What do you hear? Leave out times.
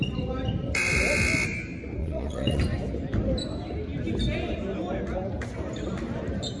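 Gymnasium sound during a stoppage in a basketball game.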